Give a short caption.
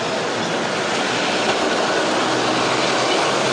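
Steady outdoor background noise: an even hiss with no distinct events.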